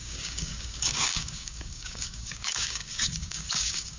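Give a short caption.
Rak bamboo (Thyrsostachys siamensis) shoots being cut and worked free at the base of a bamboo clump. A few sharp cracks.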